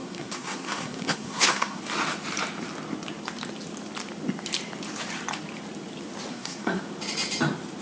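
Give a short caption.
Metal spoon scooping and scraping the wet flesh out of a halved watermelon: irregular crunches and squelches, with clusters of louder scrapes a few times, over a faint steady hum.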